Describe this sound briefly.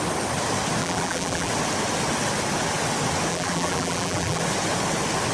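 Mountain stream rushing over rocks in shallow rapids, a steady, even roar of water.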